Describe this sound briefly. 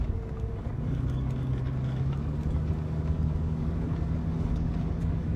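Jeep Cherokee XJ driving slowly over a rough, wet dirt road, heard from inside the cab. The engine drones steadily, its pitch stepping up and down, with a few sharp clicks or knocks along the way.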